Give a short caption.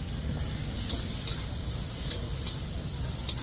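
Rice noodles sizzling in a hot wok while a metal spatula stirs and scrapes against the steel.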